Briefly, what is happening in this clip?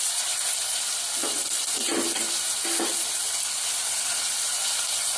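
Chopped onions frying in oil in a metal pot, a steady sizzle.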